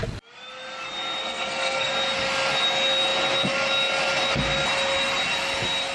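Cordless stick vacuum cleaner switched on and running. Its motor winds up to a steady high whine over the rush of suction, with a couple of light knocks partway through.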